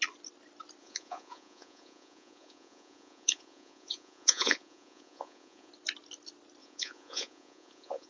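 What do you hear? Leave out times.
Close-up chewing and mouth sounds of someone eating rice and side dishes by hand: scattered wet clicks and smacks.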